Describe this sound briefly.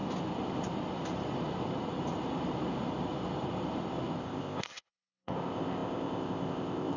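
Steady roar of jet engines and rushing air heard inside an airliner cabin during the climb after takeoff.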